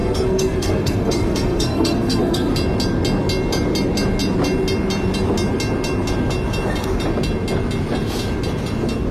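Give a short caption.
Long coal train of hopper cars rolling past: a steady rumble and clatter of wheels on the rails.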